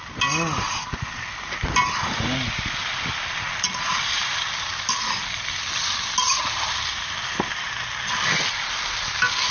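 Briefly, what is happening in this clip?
Noodles stir-frying in a large wok.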